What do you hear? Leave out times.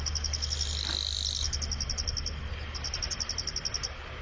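Night insects, crickets, chirping in steady, evenly spaced high pulses.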